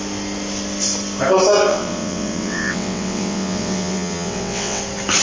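Steady electrical hum, with a few faint clicks and a short higher-pitched sound about one and a half seconds in.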